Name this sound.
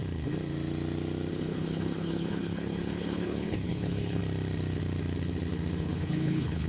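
motorcycle engine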